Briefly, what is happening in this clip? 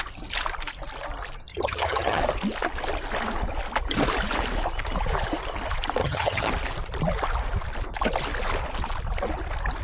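River water rushing and splashing steadily, with many short, sharp splashes over a constant low rumble.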